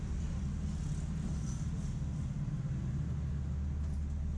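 Street traffic: a steady low rumble of vehicle engines running on the road close by.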